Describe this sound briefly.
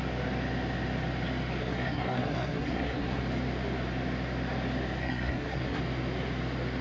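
Steady engine drone and rolling noise heard from inside a vehicle moving slowly across an airport apron, with an unchanging low hum and no breaks.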